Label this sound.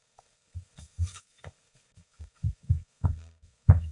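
thumps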